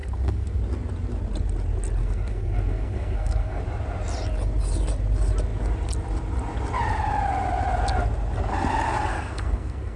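Fingers mixing rice and curry in a brass bowl, with light clicks and scrapes, over a steady low rumble. About seven seconds in, a loud falling tone sounds, then a second, shorter one.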